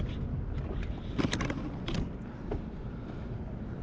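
Wind buffeting the microphone as a steady low rumble, with a few sharp clicks and knocks: one at the start, then others about a second and a half, two seconds and nearly three seconds in.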